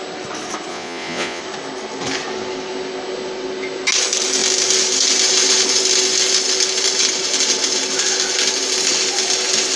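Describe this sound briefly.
Stick-welding arc from an inverter welder with a 6013 electrode, running a continuous bead on 14-gauge steel tube.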